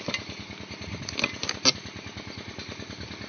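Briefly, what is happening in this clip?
Small homemade diesel engine running steadily at a fast, even beat while driving a bore-well water pump.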